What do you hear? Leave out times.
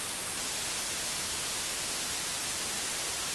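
Loud, steady hiss of static like white noise.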